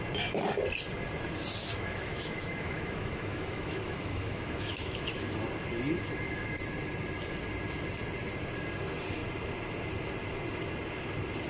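Light clicks and a short clatter about half a second in from hand tools being handled on the traction motor's brake assembly, over a steady room hum.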